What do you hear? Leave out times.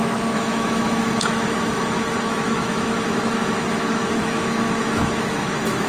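Welding machine powered up and running, its cooling fan humming steadily.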